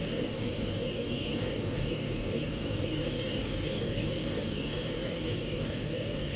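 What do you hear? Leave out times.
Steady rush of air streaming over the canopy and fuselage of a Schempp-Hirth Mini-Nimbus sailplane in gliding flight, heard inside the enclosed cockpit with no engine.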